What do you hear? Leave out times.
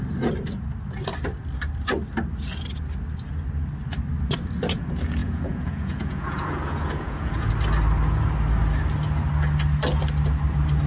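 Plastic clips, connectors and a wiring loom clicking and rattling as the loom is unplugged and pulled out of a van's door.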